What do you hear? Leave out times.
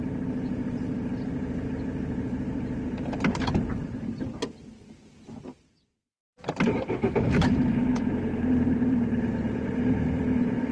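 A car's combustion engine starting and settling into a steady idle.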